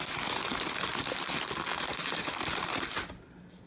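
Printed plastic Oreo wrapper crinkling as hands handle and open it. The crinkling stops about three seconds in, and a single small click follows near the end.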